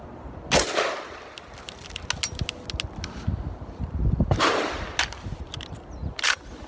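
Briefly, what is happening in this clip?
Radical Firearms AR-15 pistol firing.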